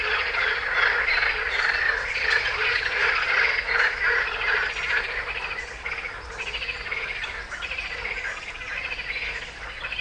Base de sports et loisirs des Quinze sols, Zone de Loisirs des Quinze Sols, Blagnac, France - Ragondins et batraciens à la ripisylve #1
Très rapidement, après avoir posé ce piège à son pour la nuit, la vie sauvage de ce petit paradis de nature (en pleine Métropole toulousaine... sonouillard oblige...) reprend. Il n'aura pas été vain de venir en repérage quelques jours plutôt sans laisser les micros pour décider du meilleur endroit pour le faire. Et, en effet, les petites boules de poils que j'avais entrevu nager en nombre à la surface de l'étang, n'auront pas manqué de faire entendre leurs drôles de voix, pleine de candeur et d'émotion.
Usi Pro (AB) + Zoom F8